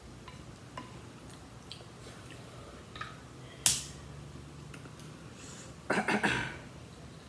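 Snow crab leg shells being cracked and pulled apart by hand: scattered small clicks and one sharp snap about three and a half seconds in. A short rough burst of sound comes about five and a half seconds in.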